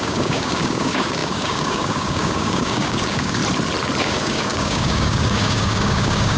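Steady rushing background noise, like wind on the microphone, with a low vehicle engine hum that grows louder about four and a half seconds in.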